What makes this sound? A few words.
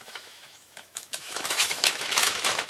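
plastic packaging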